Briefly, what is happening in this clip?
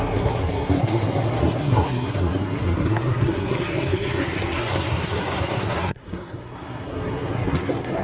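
Mountain stream water rushing over and between boulders: a loud, steady rush close to the microphone.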